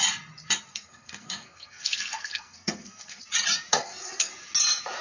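Metal spoon and utensils clinking against a metal cooking pot: scattered sharp clinks and knocks, a few close together around the middle and near the end.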